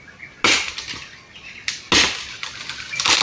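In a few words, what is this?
tree chopping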